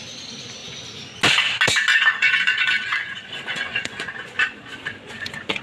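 An airsoft revolver fires a 6mm steel BB into a tin can about one and a half seconds in, a sharp crack, followed by a second click. The struck can then clatters across concrete in a long run of metallic clinks and rattles that dies away.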